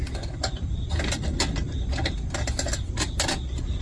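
Irregular light metallic clicks and taps from a Coleman 508 camp stove's generator tube and sheet-metal windscreen being handled and pressed into place, over a low steady hum.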